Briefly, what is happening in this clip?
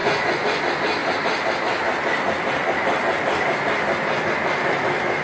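American Flyer S-gauge Polar Express model steam train running on the track: the rolling of the wheels.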